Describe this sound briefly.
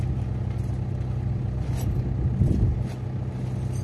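Excavator diesel engine idling steadily, with loose metal clinks and rattles of chain being handled.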